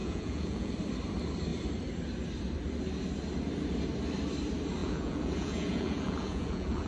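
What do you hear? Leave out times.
Jet engines of a Boeing 747-400 LCF Dreamlifter running at low power.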